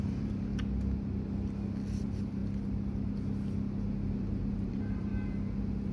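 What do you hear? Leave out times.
A steady low mechanical hum over a low rumble, unchanging throughout.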